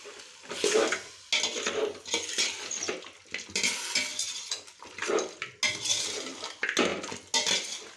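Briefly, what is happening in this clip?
Raw country-chicken pieces sizzling as they go into hot oil in a stainless steel pot, with a steel slotted spoon scraping and clinking against the pot as they are stirred.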